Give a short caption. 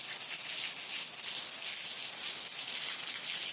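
Heavy rain falling on flooded ground and puddles: a steady, even hiss made of countless small drop hits.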